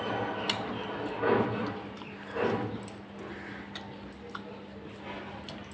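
Eating by hand: fingers squishing rice into curry gravy on a steel plate, with chewing and a few small clicks.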